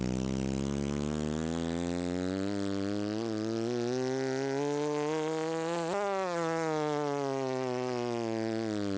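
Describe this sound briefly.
Truck engine driving.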